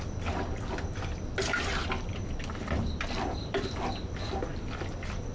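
Marinated beef being mixed by hand in a stainless steel pot: irregular soft wet squelches and clicks from the moist, spice-coated meat, with one louder smack about one and a half seconds in.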